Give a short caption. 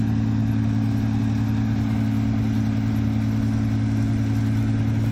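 New Holland Clayson 8060 combine harvester's engine running steadily under load while harvesting, a deep even hum that holds the same pitch throughout.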